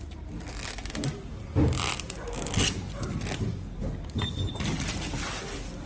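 Hands working on a scooter's cockpit plastics: irregular clicks, knocks and rustles, busiest from about one and a half to two and a half seconds in. A brief high beep sounds about two-thirds of the way through.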